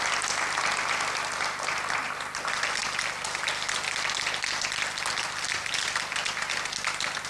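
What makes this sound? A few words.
applause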